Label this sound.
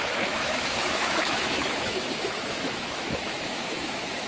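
stream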